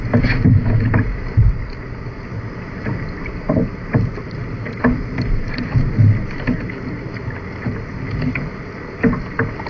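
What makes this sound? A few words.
kayak paddle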